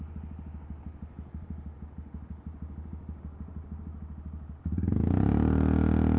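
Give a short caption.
Honda Grom's 125cc single-cylinder engine running at low revs with a steady pulsing beat.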